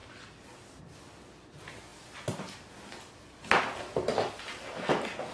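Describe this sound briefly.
Intermittent scrapes, rubs and soft knocks of a cardboard box on a wooden floor as a flat floor mop pushes against it and the cat shifts inside.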